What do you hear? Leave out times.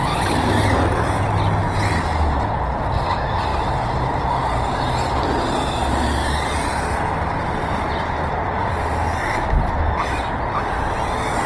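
Steady outdoor rushing noise with uneven low rumble, like wind on the microphone, over the faint rising and falling whine of an RC car's electric motor.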